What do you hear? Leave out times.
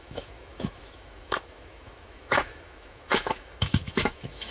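Hatchet chopping into wood on a log chopping block, splitting firewood: a series of sharp strikes.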